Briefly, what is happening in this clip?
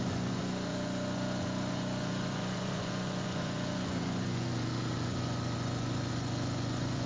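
Tecumseh engine of a Wolf-Garten Cart Tec ride-on mower running while the mower stands still, its speed shifting up and down several times. The engine's centrifugal governor no longer works, so the engine tends to run at full throttle.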